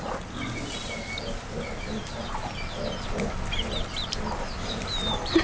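Chickens clucking, with small birds chirping throughout and two louder low clucks near the end.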